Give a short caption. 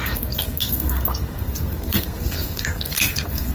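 Hands breaking apart fresh wide rice noodles in a bowl of water: faint, scattered small splashes and drips.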